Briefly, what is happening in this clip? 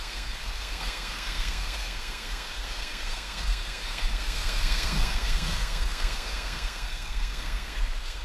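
Whitewater rapids rushing and splashing around a kayak, heard from a camera mounted on the boat, with a low buffeting rumble on the microphone.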